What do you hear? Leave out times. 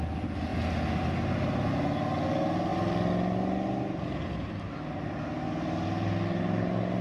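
1971 Corvette Stingray's 350 V8 accelerating through its four-speed.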